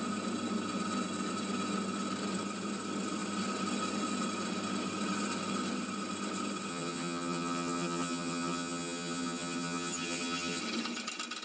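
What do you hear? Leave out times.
Bench drill press running under load, its twist bit cutting into a steel handsaw blade at a spot heated with a MIG spot weld.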